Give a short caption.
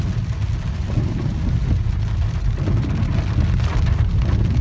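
Inside the cabin of a Peugeot 408 on the move: a steady low road-and-engine rumble, with the hiss of rain and tyres on the wet road.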